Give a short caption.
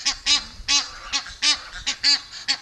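Egyptian geese honking over and over in quick succession, a harsh repeated territorial call.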